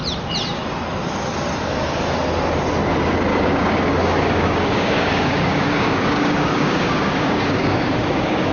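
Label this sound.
vehicle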